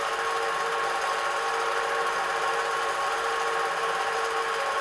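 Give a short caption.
Cine film projector running: a steady mechanical whirr with hiss and a faint constant whine.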